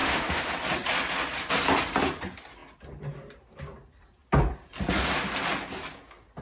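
Crumpled packing paper rustling and crinkling as jars are packed into a cardboard box, with a sudden sharp knock about four and a half seconds in, followed by more rustling.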